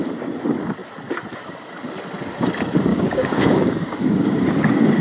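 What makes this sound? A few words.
wind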